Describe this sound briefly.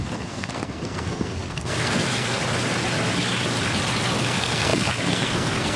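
A low rumble.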